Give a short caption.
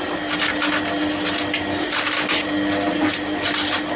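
Crisp lettuce leaves being torn and snapped by hand into a plastic bowl, a run of irregular crackling snaps.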